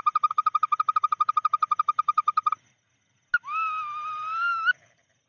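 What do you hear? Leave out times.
Recorded lure call of the bawangan sawah bird, played back.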